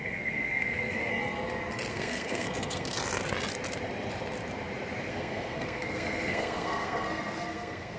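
Stadler FLIRT (VR Sm5) electric commuter train passing close by and pulling away. Its traction motors whine with shifting tones, and a run of sharp clicks from the wheels on the track comes about two to four seconds in. The sound fades as the train recedes near the end.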